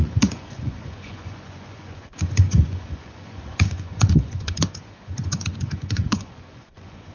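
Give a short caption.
Computer keyboard typing.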